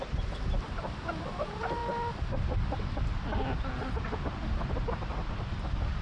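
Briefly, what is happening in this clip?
Chickens clucking, with a few sharp knocks over a steady low rumble.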